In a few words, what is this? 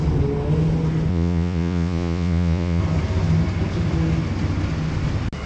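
rumble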